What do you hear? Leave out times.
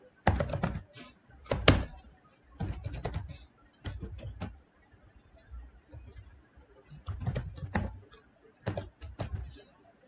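Typing on a computer keyboard in short runs of quick key clicks.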